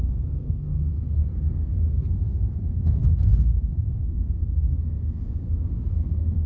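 Steady low rumble of a car on the move: road and engine noise.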